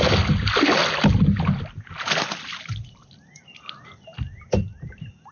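A landing net scooping a smallmouth bass out of the river beside a kayak, with loud splashing and sloshing for about the first two and a half seconds. After that it is much quieter: a bird gives short falling chirps about twice a second, with a couple of sharp knocks.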